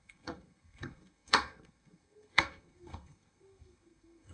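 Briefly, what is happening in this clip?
Kitchen knife stabbing slits into a raw lamb shoulder on a ceramic plate.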